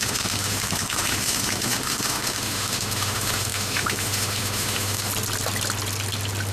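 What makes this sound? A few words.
trickling water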